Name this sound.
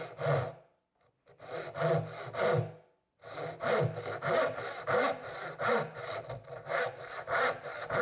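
hand saw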